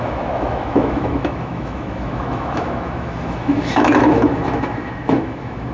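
The top cabinet of a Mabe top-load washer being handled and shifted: a sharp knock about a second in, a louder rattling clatter around four seconds in, and another knock a second later.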